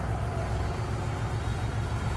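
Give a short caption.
John Deere 5310 CRDI tractor's common-rail diesel engine idling steadily.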